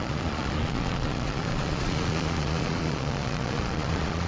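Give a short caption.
Steady outdoor background rumble and hiss, like idling vehicles or traffic.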